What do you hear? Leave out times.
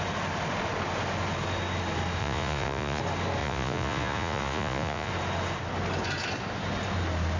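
Liebherr R 960 Demolition crawler excavator working: its diesel engine runs steadily under load with hydraulic noise, and a few knocks come from the bucket digging and dumping soil and stones.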